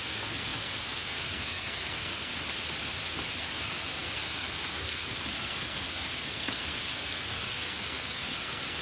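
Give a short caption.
Hard rain falling in a steady, even hiss.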